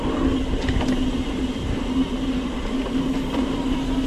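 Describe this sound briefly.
Mountain bike ridden over a dirt trail: continuous rolling tyre noise and a steady buzz.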